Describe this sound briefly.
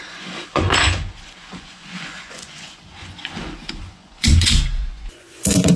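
Metal clicks, clinks and knocks from a hand tool and a three-jaw chuck as the chuck is unfastened and worked off a mini lathe's spindle.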